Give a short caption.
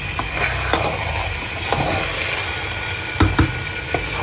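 Metal spoon stirring and scraping rice and chicken wings in a cooking pot.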